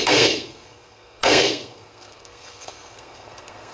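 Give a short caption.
Hammer driving nails through a beaver hide into a wooden board: single taps and short runs of several quick blows, with pauses between nails.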